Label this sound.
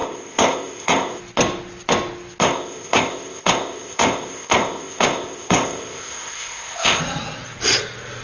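hammer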